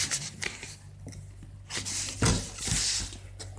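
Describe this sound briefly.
Double-sided tape pulled from its roll and snipped with scissors, with paper handled on a tabletop.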